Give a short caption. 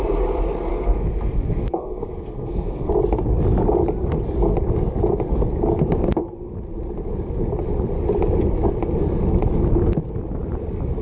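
Steady wind rush and rumble on the microphone of an action camera carried on a cyclocross bike ridden fast over bumpy grass, with occasional knocks and rattles from the bike.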